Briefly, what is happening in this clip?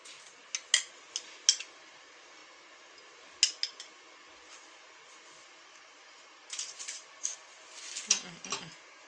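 Small metal parts of a sewing-machine thread stand clinking and clicking as they are handled and fitted together by hand.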